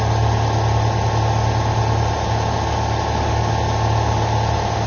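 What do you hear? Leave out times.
Grizzly G0704 milling machine converted to CNC, its spindle running and cutter working through an aluminium extrusion while coolant sprays onto the cut. A steady hum with a constant whine and hiss, no pauses.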